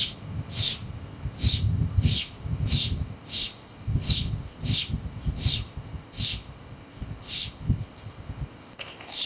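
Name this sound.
house sparrow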